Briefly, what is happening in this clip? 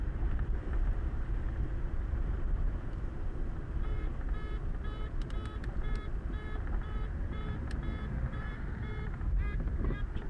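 Steady low rumble of a Quest velomobile rolling over a wet street, tyre and road noise heard from inside the enclosed shell.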